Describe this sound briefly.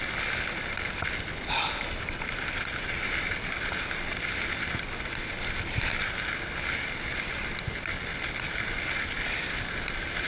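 Salsa Bucksaw 2 fat-tyre full-suspension mountain bike rolling over a dirt trail, heard from a chest-mounted camera: a steady hiss that swells and fades, with scattered sharp clicks and creaks. The rider puts the creaking down to the buckle of the chest mount.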